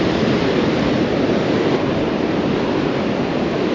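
Ocean surf on a sandy beach: a steady, even rush of breaking waves.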